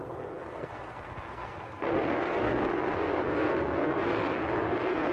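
Rushing wind and road noise from a moving scooter, jumping suddenly louder about one and a half seconds in and staying loud.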